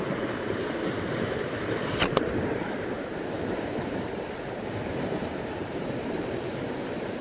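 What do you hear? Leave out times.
Steady rushing of a fast, swollen, muddy river running turbulently past the bank.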